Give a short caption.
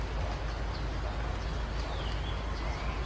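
Outdoor ambience: a steady hiss with faint, scattered small-bird chirps and a few short descending whistles.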